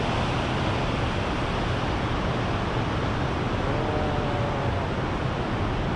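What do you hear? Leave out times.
Miyagase Dam's low-level regular flood outlet discharging during an inspection release: the jet crashes into the churning stilling basin in a loud, steady rush of water.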